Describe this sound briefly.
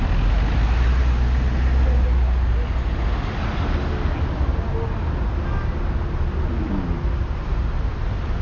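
City road traffic.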